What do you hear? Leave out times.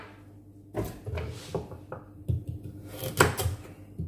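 Kitchen knife chopping carrots into chunks on a wooden cutting board.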